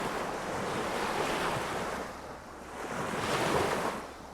waters' speak always surprise: on a slightly bent lakeshore waves come in blasts
Ignalina, Lithuania, 9 September, 13:55